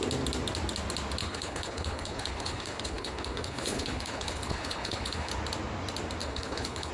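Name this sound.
clicking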